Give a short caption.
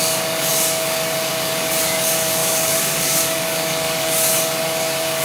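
Machinery running steadily: an even drone with a constant high whine, and short bursts of hiss now and then.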